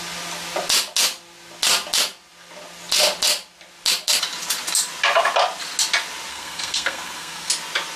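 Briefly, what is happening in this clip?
Pneumatic brad nailer firing nails into pine pallet-wood slats: sharp single shots, often in quick runs.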